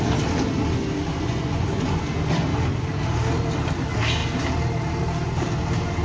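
Diesel engines of a tractor and a JCB 3DX backhoe loader idling close by, a steady low drone. A couple of brief sharper sounds come through about two and a half and four seconds in.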